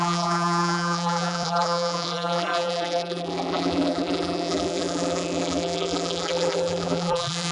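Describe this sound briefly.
A chainsaw running.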